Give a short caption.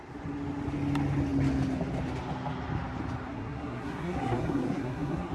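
A motor vehicle engine running steadily.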